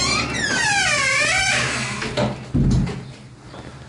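A door squeaking on its hinges as it swings open, in wavering squeals that dip and rise, followed by a single thump a little under three seconds in.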